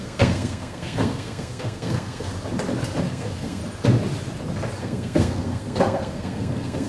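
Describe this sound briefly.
Footsteps thumping on a raised wooden stage as a group of children walk on and line up, over the murmur and shuffling of a seated audience, with irregular knocks and bumps.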